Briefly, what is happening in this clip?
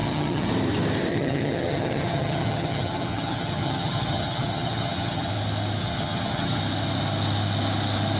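Heavy diesel truck engine running as it pulls up the climb, a steady low drone that grows louder as the truck comes close.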